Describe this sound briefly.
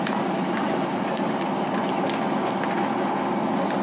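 Airport apron bus driving, heard from inside the cabin: engine and tyre noise with frequent rattles and clicks from the bus body and fittings.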